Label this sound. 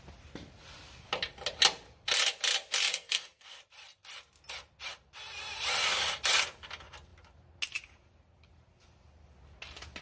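power tool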